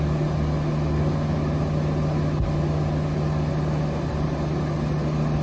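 TaoTronics AC001 10,000 BTU window air conditioner running, heard up close: a steady hum over the even rush of its fan. One brief knock comes about two seconds in.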